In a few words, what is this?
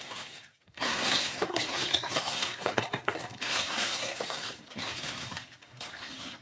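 toy utensils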